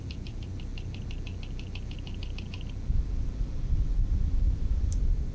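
A plastic PC case fan, its bearing freshly greased, handled and turned in the hand: a quick run of light ticks, about seven a second, for about three seconds, then a low rustle of handling with one sharp click near the end.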